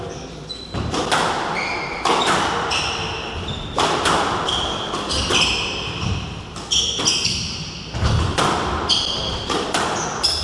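Squash rally: the ball cracking off rackets and the court walls about every second or so, with sneakers squeaking in short high chirps on the wooden floor between the shots.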